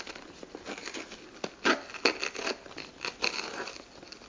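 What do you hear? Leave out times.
A knife cutting into a raw sweet pepper and its core, seeds and ribs being pulled out: irregular crisp crackling and snapping as the flesh tears.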